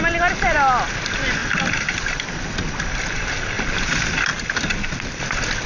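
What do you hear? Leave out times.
Water rushing and splashing along the hull of a coastal rowing single being rowed through choppy sea, with short scattered knocks from the oars working in their riggers.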